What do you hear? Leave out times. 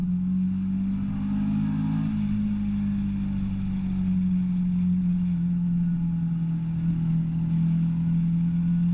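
Kawasaki ER-6n motorcycle's 649 cc parallel-twin engine running under way.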